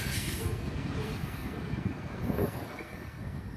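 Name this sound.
freight train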